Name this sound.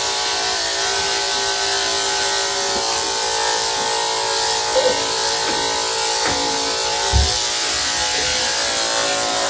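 hair clippers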